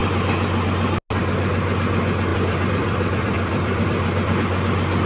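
Cat 320 hydraulic excavator's diesel engine running steadily with an even low hum. The sound cuts out completely for a moment just over half a second in.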